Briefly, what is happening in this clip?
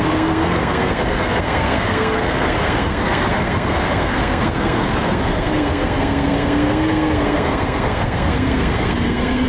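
Ford Mustang engine under load through an autocross run, its pitch rising and falling with the throttle, over a constant loud rush of wind on the hood-mounted microphone.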